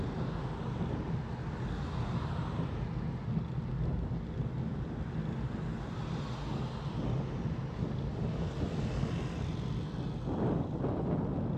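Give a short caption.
Wind rumbling on the microphone of a moving bicycle, over tyre and road noise, with cars going by a few times.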